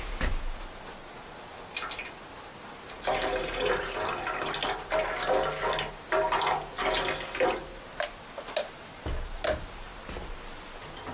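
Water poured from a plastic bottle into an aluminium coffee pot, for about six seconds from about three seconds in. It is cold water added to the brewed cowboy coffee to bring it down to drinking temperature. Clinks and knocks of the pot and bottle being handled come before and after the pour.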